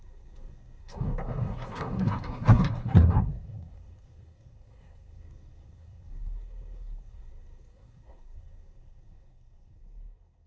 Underwater Kakan, Croatia - (795) Anchoring Mesa recording
Recording from Mesa during anchoring.
Recorded with UNI mics of Tascam DR100Mk3